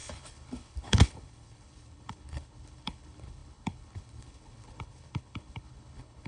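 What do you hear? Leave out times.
Stylus tip tapping and ticking on an iPad's glass screen while writing and picking a colour in a notes app: a scattering of short, sharp clicks.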